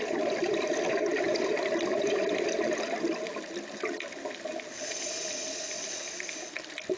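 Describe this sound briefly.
Scuba diver breathing through a regulator underwater.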